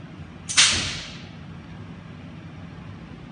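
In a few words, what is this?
pneumatic gripper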